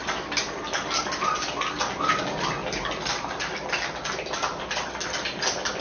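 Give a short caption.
A litter of five-week-old puppies lapping and slurping goat's milk from a shared dish: a quick, wet patter of laps, with a few brief, faint squeaks among them.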